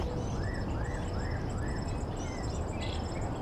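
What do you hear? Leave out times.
Outdoor ambience of insects chirping steadily in high pulsed trills.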